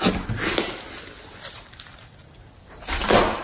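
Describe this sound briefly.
Blue floam slime, foam beads mixed into slime, being squeezed, folded and stretched by hand: an irregular run of short sticky squelches and crackles.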